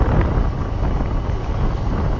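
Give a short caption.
Motorcycle engine running at a steady cruise of about 40 km/h, a continuous low drone with wind buffeting the microphone.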